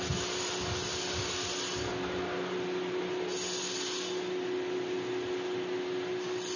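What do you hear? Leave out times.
Metal lathe running with a steady hum as the tool cuts a screw thread into a metal shaft.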